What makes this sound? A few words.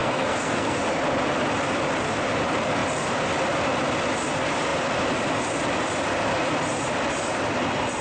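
train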